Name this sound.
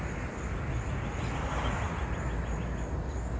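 insects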